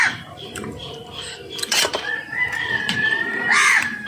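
Crow cawing: one harsh caw at the start and two more near the end. A thin steady high whistle runs through the second half, and a single sharp click sounds about two seconds in.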